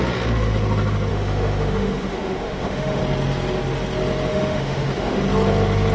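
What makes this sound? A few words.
car engine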